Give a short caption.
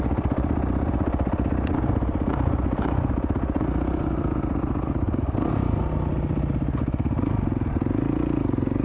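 450cc four-stroke single-cylinder dirt bike engine running under way, its note rising and falling with the throttle, with a few brief drops as the throttle closes.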